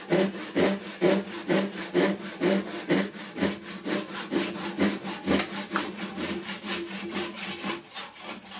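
Hand saw cutting through the end grain of a hickory handle and its wedge, in steady back-and-forth strokes about three a second, stopping suddenly at the end.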